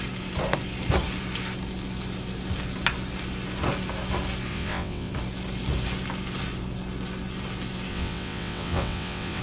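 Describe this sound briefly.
Cubed lamb on the bone sizzling as it fries in a nonstick frying pan.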